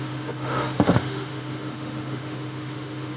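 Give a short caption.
Steady low hum of a CO2 laser cutter's running equipment.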